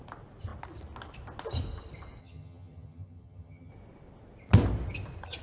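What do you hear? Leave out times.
Table tennis rally: the celluloid ball clicking sharply off bats and table in quick strokes.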